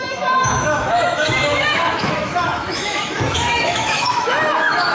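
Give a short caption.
Basketball bouncing on a gym floor in a few dull thumps, under shouting voices echoing in a large hall.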